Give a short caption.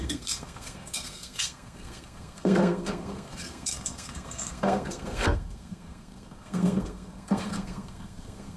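Split wooden kindling sticks being handled and laid into a small steel wood stove's firebox: a dozen or so sharp wooden clacks and clatters against the metal at irregular intervals.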